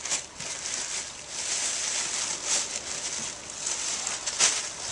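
Dog tearing and crumpling green tissue paper gift wrap with its mouth: irregular crinkling and ripping, loudest about halfway in and again near the end.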